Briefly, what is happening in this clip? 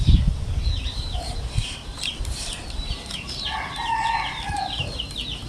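Rattan strands rustling and knocking as they are woven by hand into a basket.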